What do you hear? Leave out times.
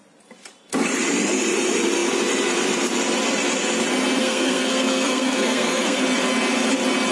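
Electric mixer grinder (mixie) grinding lentils with green chillies, onion and curry leaves into a coarse garelu batter.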